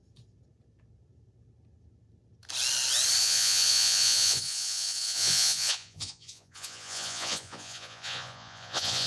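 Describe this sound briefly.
Power drill driving screws.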